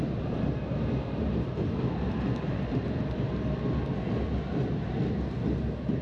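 Football stadium crowd noise heard from the stands: a steady, dense roar of spectators and supporters that does not let up.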